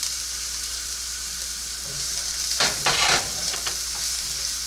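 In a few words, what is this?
frying food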